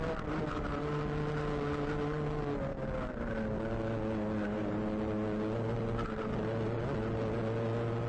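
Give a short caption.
Racing kart engine heard onboard at race pace.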